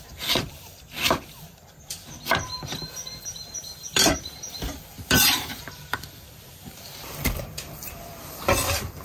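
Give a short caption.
Knife chopping vegetables on a wooden cutting board.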